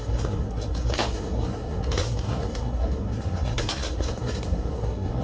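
Irregular light clicks and taps over a low steady hum, a few of them sharper, about one, two and three and a half seconds in.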